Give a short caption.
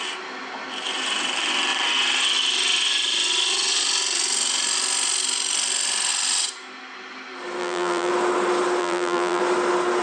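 Wood lathe spinning a small wooden top while a turning gouge cuts it, the shavings hissing off in several passes with short breaks between.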